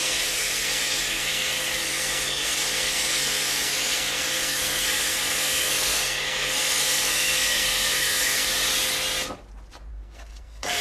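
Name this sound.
power tool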